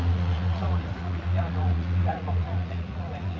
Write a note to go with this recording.
moto three free practice two ... maggotts ... dpa 4060s to Mixpre3 ...